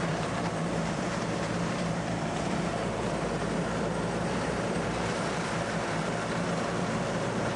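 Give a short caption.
Riding lawnmower engine running steadily under load while towing, mixed with the constant rumble of the wooden trailer rolling over a gravel lane.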